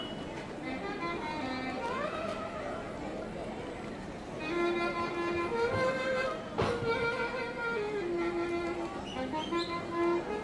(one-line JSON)
{"title": "Mercado Central de Cusco (central market Cusco-Perú)", "date": "2007-12-23 10:00:00", "description": "Soundscape of central market San Pedro of Cusco, Perú.", "latitude": "-13.52", "longitude": "-71.98", "altitude": "3260", "timezone": "America/Lima"}